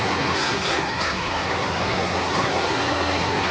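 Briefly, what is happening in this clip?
TYM T474 tractor's diesel engine running steadily at working revs, with a noisy mechanical rush over it from the PTO-driven forestry mulcher.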